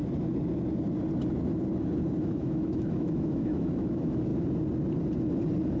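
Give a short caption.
Steady in-flight cabin noise of a Boeing 737-700 airliner, heard inside the cabin: an even low drone from its CFM56-7B turbofan engines and the air rushing past the fuselage.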